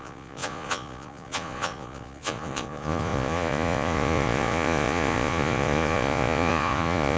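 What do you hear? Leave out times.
Small Kingcraft 98cc generator running.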